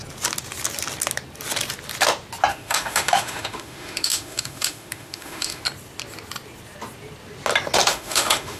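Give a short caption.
Hands handling an ammo-style storage tin and its contents: scattered clicks and knocks of hard items being picked up and set down.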